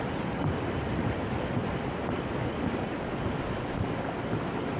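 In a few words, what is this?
creek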